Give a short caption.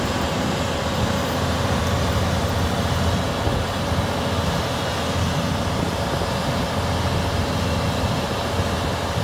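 Truck-mounted water well drilling rig running steadily, its engine and drilling machinery giving a constant loud drone.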